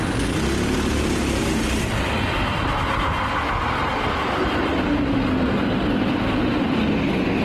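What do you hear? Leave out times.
Four Predator 212 single-cylinder four-stroke engines on an all-wheel-drive go-kart running under load while it is driven, heard from the driver's seat. The engine note rises and falls repeatedly as the throttle is worked.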